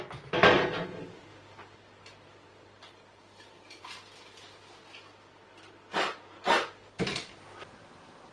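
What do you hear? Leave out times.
A bare metal motorcycle front mudguard being handled and turned over on wooden planks, knocking against them.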